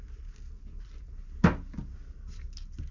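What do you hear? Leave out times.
Dry ranch seasoning shaken from a plastic canister onto chicken breasts in a slow cooker.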